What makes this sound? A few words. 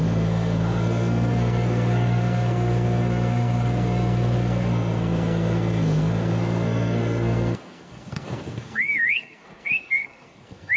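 farm machine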